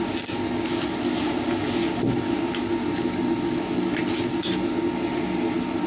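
Light metallic clicks and scrapes of a small hand tool on the Bosch HEI distributor's stator, as its three small recessed screws are undone. A few sharp ticks and one duller knock are spread over several seconds, over a steady low hum.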